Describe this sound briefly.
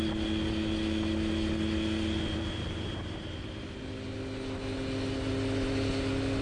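Suzuki Bandit 1200's inline-four engine heard from the rider's seat, running at a steady cruise with wind and road noise.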